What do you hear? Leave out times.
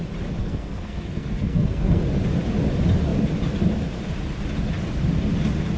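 Steady rain falling during a thunderstorm, with a long low roll of thunder.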